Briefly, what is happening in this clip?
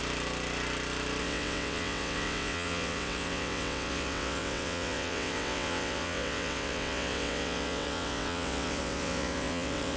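87cc 3.5 hp single-cylinder four-stroke engine of a portable generator running steadily at governed speed on gasoline. Its fuel valve is shut, so it is running on what is left in the fuel line.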